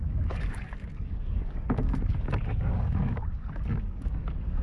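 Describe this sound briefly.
Wind rumbling on the microphone on a kayak out on choppy open water, with a few short splashes and knocks against the hull.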